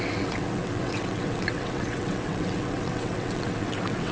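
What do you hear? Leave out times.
Mother cat licking and chewing at her newborn kittens, wet mouth sounds with small scattered clicks, over a steady low hum.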